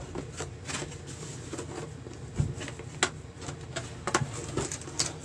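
A cardboard box being handled and opened: a scatter of light taps, clicks and scrapes, with a dull thump about halfway through.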